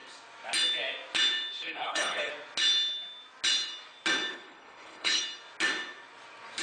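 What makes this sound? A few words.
hammer on anvil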